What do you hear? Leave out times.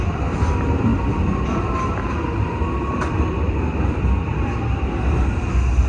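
Odakyu 1000-series electric train running on the line, heard from inside the cab: a steady low rumble of wheels and traction equipment.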